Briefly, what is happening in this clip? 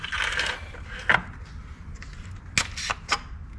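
A car engine's plastic oil filler cap being twisted off and handled: a rustle, a sharp click.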